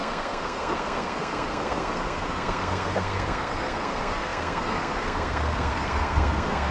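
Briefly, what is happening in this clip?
Mountain trout stream flowing over rocks, a steady rush of water.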